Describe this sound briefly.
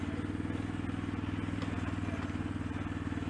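Predator 420 single-cylinder engine running steadily in a Roper 18T hydrostatic garden tractor as it drives across grass.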